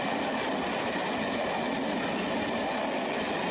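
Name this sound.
steam train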